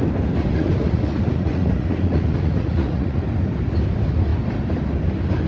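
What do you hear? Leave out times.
Freight cars of a long manifest train rolling past on the rails: a steady rumble of steel wheels with rapid clicking over the rail joints.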